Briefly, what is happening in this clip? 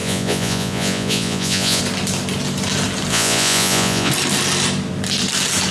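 Plastic LEGO polybag being torn open and crinkled.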